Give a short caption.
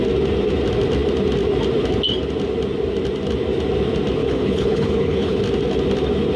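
Steady rushing noise from a gas hob where a lidded pot of soup is boiling hard.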